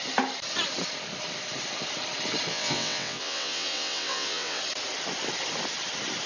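Wooden boards handled on a workbench: a sharp knock about two-thirds of half a second in and lighter knocks just after, over a steady hiss.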